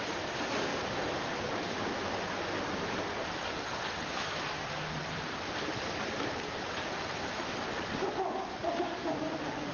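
Water splashing and churning steadily in a round plastic tank as a large nurse shark thrashes in it.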